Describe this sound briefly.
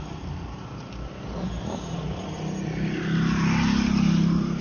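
A motor vehicle passing on the road.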